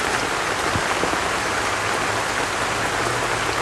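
A steady, even water-like hiss with faint scattered ticks; a faint low hum comes in about two and a half seconds in.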